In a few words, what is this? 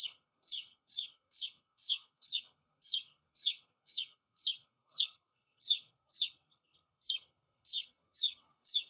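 chick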